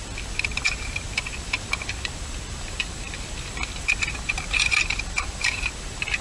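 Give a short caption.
Scattered small clicks and ticks of a hand and loose pebbles knocking against rock in a shallow rock-pool gully, heard faintly with a light crackle, as the hand feels under a ledge.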